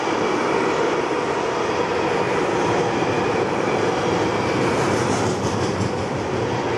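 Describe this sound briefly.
Container wagons of a long freight train rolling past close by: a steady, loud rumble of steel wheels on the rails with a continuous hum, unchanging as wagon after wagon goes by.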